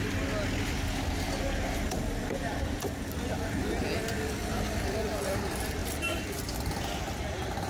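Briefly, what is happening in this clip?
Roadside street ambience.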